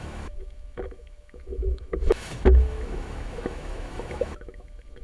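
Muffled underwater sound through a submerged camera during a night spearfishing dive: a low rumble, broken by two sharp knocks about half a second apart a little over two seconds in. The second knock is the louder, with a low thud.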